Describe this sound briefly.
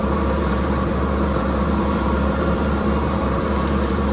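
John Deere F935 front mower with its 3-cylinder Yanmar diesel and three-blade cutting deck, running steadily while mowing grass.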